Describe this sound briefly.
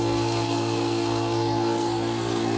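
Motomil 25-litre piston air compressor, driven by a freshly rewound 2 HP two-pole electric motor on 220 V, running steadily as it pumps up its tank, with a constant hum.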